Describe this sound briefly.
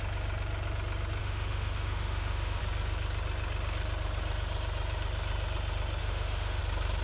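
Sonalika DI 35 RX tractor's diesel engine running steadily while the tractor climbs over a sand and rock bank.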